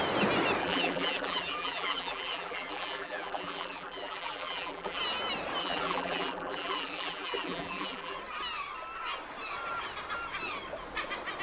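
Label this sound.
gull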